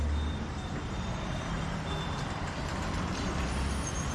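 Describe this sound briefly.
Road traffic on a busy city road, with buses and cars driving close past: a steady, noisy rumble.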